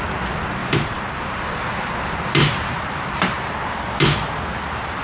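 Four sharp, irregularly spaced clicks over a steady background hiss, from the tool turning the engine over by hand.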